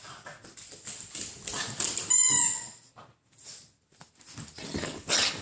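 A dog toy squeaks once, a single high squeak about halfway through, amid the knocks and scuffles of a small dog at play.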